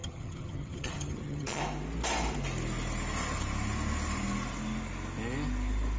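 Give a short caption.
Hands working at a nut behind a car's plastic lower dash panel: rustling and scraping.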